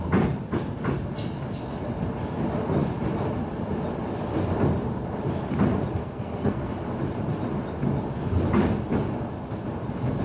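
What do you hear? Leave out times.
ER9T electric multiple unit running at speed, heard from inside the carriage: a steady rumble of wheels on the track, with scattered clacks as the wheels pass over rail joints.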